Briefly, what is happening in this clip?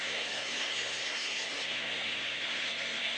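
Old cast-iron Bäuerle table saw running with a steady hiss while a strip of 21 mm birch plywood is ripped on it.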